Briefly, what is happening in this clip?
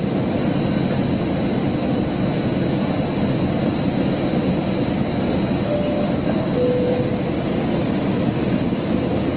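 Steady in-flight cabin noise of an Airbus A321 airliner on descent: an even rush of airflow and engine hum, with a faint, high, steady whine above it.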